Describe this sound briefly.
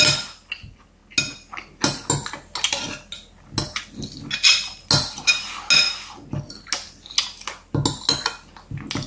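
Metal spoon clinking and scraping against a ceramic bowl in sharp, irregular clinks as it scoops up the last of the rice and onions from a nearly empty bowl.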